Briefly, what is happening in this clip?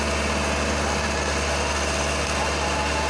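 Farm tractor's diesel engine running steadily with an even low drone while it pulls a trolley loaded with sugarcane.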